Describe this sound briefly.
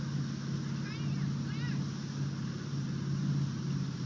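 Towboat's engine running steadily under way, a constant low drone, over the rushing water of the wake. A few brief, faint voices rise above it now and then.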